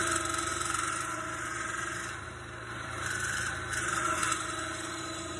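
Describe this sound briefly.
Wood lathe running with a steady motor hum while a hand-held turning tool cuts a spinning wooden dowel.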